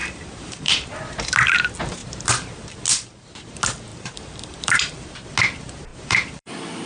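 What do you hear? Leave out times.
Hands squishing and poking slime: a dense run of crackling, squelching squishes.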